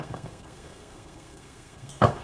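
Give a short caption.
Scattered clicks and light knocks of hands and a small tool working on a VW RNS510 navigation radio's circuit board and metal chassis.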